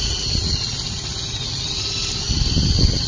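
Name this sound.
fishing reel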